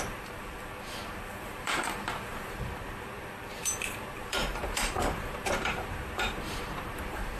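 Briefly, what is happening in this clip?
Light metal clicks and knocks at irregular intervals as a BBQ gas regulator and its brass fittings are handled at a steel bench vise.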